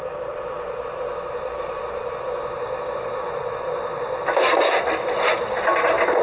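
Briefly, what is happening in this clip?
G-scale LGB Forney locomotive fitted with an LGB 65001 American steam sound unit: a steady hum with a few held tones.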